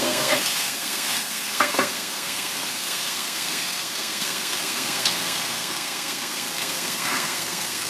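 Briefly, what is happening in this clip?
Noodles and cuttlefish pieces sizzling with a steady hiss in a frying pan as they are stir-fried with chopsticks. Scattered clinks and knocks of the utensils against the pan cut through.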